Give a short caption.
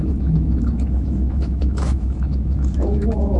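Eating by hand from a paper-and-banana-leaf food wrapper: small clicks and rustles as fingers gather rice and meat, with chewing, over a steady low hum.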